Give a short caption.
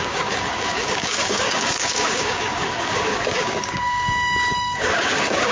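RC crawler truck's 17-turn brushed electric motor and gear train whining steadily as it is pushed hard up a snowy, rocky slope.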